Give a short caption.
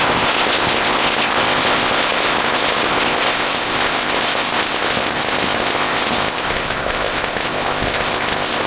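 Steady heavy rain pattering on a tent, with scattered individual drops.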